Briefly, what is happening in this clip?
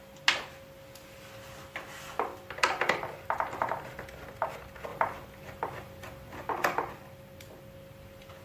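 Screwdriver unscrewing the screws that hold an air conditioner indoor unit's evaporator, with the parts being handled.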